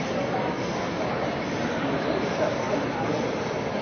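Steady background noise of a large indoor arena, with indistinct voices mixed in.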